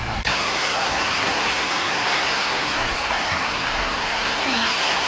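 A loud, steady rushing noise with no distinct strokes or tones begins abruptly about half a second in and holds even.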